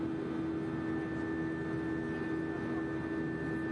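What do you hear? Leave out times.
Jet airliner cabin noise in flight: the turbofan engines give a steady drone with a strong low hum and a fainter high whine over the rush of air past the fuselage, heard from inside the cabin.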